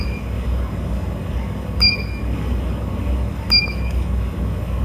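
Four short high beeps from the ESP32 board's small buzzer, about two seconds apart, each starting with a slight click: the buzzer's feedback signal for a rotary-encoder input.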